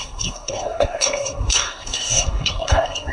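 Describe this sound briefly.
A person biting and chewing a piece of chicken curry eaten by hand, with many short mouth clicks and smacks.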